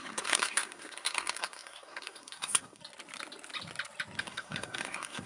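Crinkling and crackling of a plastic instant-coffee sachet being handled and opened, a quick irregular run of small clicks.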